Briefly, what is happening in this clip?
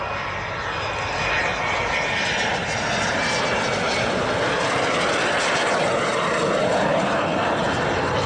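BAE Hawk jet trainer's single Adour turbofan on a gear-down landing approach.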